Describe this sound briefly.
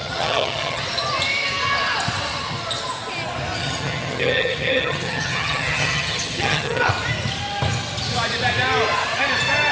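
Basketball game in a large gym: a ball bouncing on the hardwood court under a steady mix of crowd voices and shouting, with an echo from the hall.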